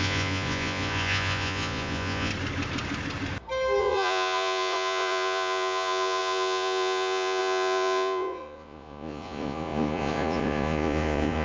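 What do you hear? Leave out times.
Recorded sound of a real diesel freight train: the locomotive's engine rumbling.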